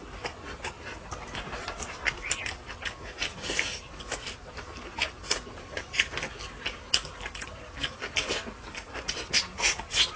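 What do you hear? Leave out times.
Eating sounds from two people eating fish curry and rice by hand close to the microphone: wet chewing and lip smacks heard as a fast, irregular run of sharp clicks.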